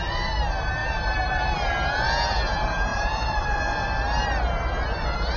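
Tiny 1S FPV quadcopter's motors and Gemfan 2-inch props whining in flight, the pitch wavering a little with throttle, then rising sharply near the end as it is throttled up.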